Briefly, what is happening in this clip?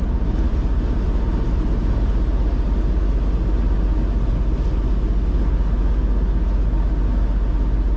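Steady road and engine noise of a car driving along a highway.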